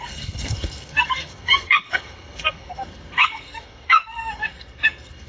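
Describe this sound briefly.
West Highland White Terrier barking at a cat in sharp, high yips, the excited barking of a terrier's prey drive.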